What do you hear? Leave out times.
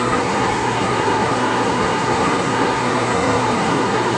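Steady fan-like hiss with a constant high whine running under the work, from a fan on the repair bench.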